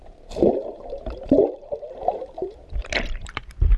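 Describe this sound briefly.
Water sloshing and gurgling around a camera held just under the surface, with bubbles and irregular splashes and knocks scattered through.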